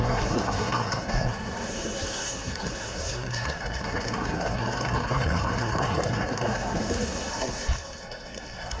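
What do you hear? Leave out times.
Scuba regulator breathing underwater.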